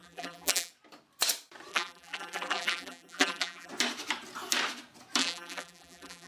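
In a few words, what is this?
woodworking tools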